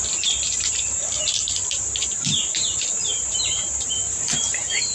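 Steady high-pitched drone of insects, with many short bird chirps and little whistles scattered through it.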